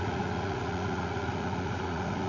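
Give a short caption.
Caterpillar D6R XL crawler bulldozer's diesel engine running hard as it works.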